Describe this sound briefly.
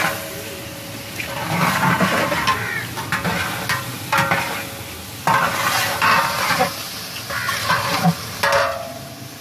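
Long-handled metal ladle scraping and stirring in a large metal deg of chicken korma.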